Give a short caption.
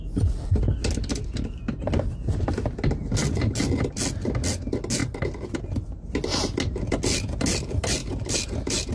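Socket ratchet clicking in long quick runs of strokes, loosening the bottom nuts that hold the HBB ABS brake master cylinder unit to the firewall.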